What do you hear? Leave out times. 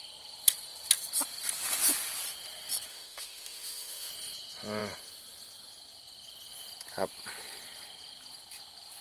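Steady chorus of night insects chirring in a continuous high-pitched trill.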